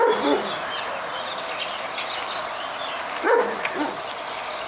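A dog barking: a loud bark about a quarter of a second in and another about three and a half seconds in, each followed by a softer bark.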